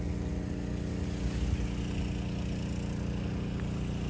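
A small engine or motor running steadily, its hum holding one constant pitch throughout.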